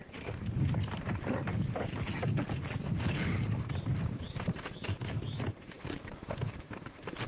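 Uneven rumble of wind and handling noise on the camera microphone, with many short knocks and rustles.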